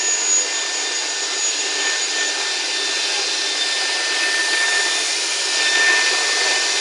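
Woodworking CNC router running steadily as it cuts grooves into a wooden door panel: a constant rushing hiss from the spindle and the cutting, with a thin steady whine.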